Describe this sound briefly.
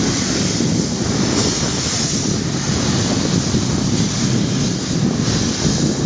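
LMS Royal Scot class steam locomotive moving off with its cylinder drain cocks open, giving a loud, continuous hiss of steam with a few brief lulls.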